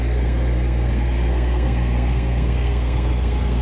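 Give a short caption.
Steady low hum of an idling vehicle engine.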